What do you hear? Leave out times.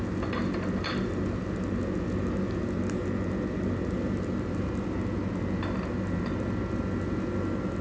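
Steady mechanical hum with a hiss, from a running kitchen appliance, with a few light clicks and taps scattered through it.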